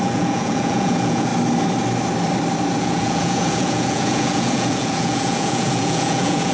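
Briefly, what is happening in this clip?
500 Series Shinkansen pulling slowly into a station platform: a steady rumble from the train.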